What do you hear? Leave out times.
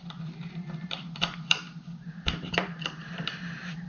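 Small metal parts of an amplifier's case and its screws being handled by hand: irregular light clicks and taps.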